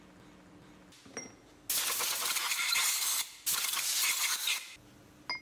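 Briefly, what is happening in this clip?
Metal parts clinking and knocking over a steady machine hum.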